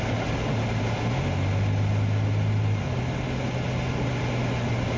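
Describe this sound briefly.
Car cabin on a slushy snow-covered highway: engine and tyre noise run steadily, the low engine drone shifting in pitch a few times.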